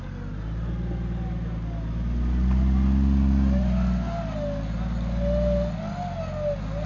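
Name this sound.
jeep engine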